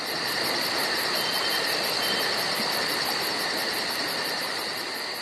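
Night chorus of crickets and other insects: a steady high-pitched trill with a faster, evenly pulsing chirp above it. It fades in at the start and fades out near the end.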